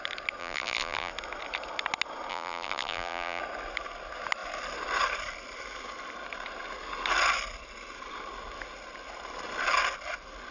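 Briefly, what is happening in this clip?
Skateboard wheels rolling over wet pavement: a steady watery hiss, with many scattered sharp clicks and a few louder swooshes.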